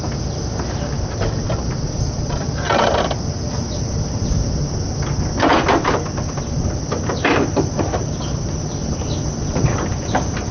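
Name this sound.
insects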